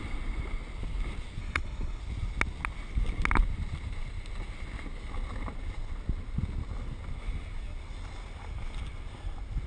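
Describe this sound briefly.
Snowboard sliding over packed snow, a steady rushing hiss, with sharp clicks and knocks in two clusters.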